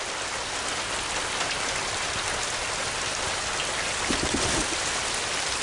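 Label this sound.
rain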